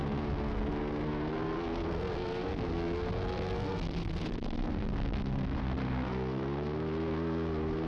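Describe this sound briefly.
On-board sound of a 250 cc four-stroke racing kart engine under hard throttle, loud, its pitch climbing steadily along the straights and dropping sharply several times as the revs fall.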